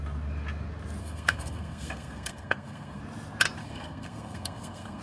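Flathead screwdriver clicking against the distributor cap's spring hold-down latches as they are pushed down and turned. A few sharp clicks about a second apart, over a low background rumble.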